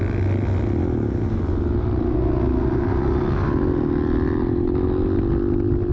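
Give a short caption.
Motorcycle engine heard close up from an onboard camera, revving up and dropping back again and again as the rider shifts gears and brakes for corners.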